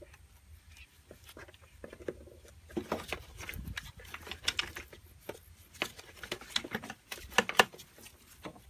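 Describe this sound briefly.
Knocks and rustling as a Honda Dio scooter's carburetor is worked loose by hand.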